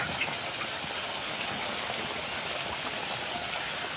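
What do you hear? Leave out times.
Frog adobo sizzling in a wok over a wood fire, a low, steady hiss with the dish just cooked and steaming.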